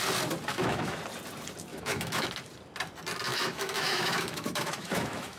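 A plastic bag rustling and crinkling, with knocks against a large plastic bin, as ice is emptied into the bin. The noise dips briefly about three seconds in, then picks up again.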